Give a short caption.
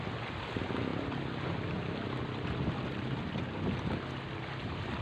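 Floodwater splashing and churning steadily as a vehicle wades through a flooded street, with an engine's low hum underneath.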